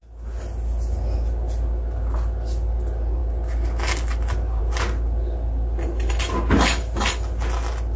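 Chef's knife cutting through a deep-fried, breadcrumb-crusted bread square on a wooden cutting board: a series of crisp crunches and crackles, with knocks of the bread and blade on the board. The loudest crunches come a little before the end, over a steady low hum.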